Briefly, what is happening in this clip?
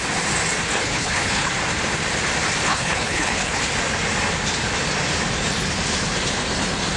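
Freight cars (boxcars and hoppers) rolling steadily past: a loud, continuous rumble and rattle of steel wheels on the rails, with occasional clicks.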